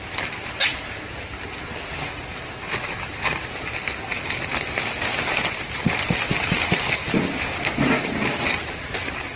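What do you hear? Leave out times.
Black plastic nursery bag crinkling and rustling as soil is pushed in and pressed down by hand.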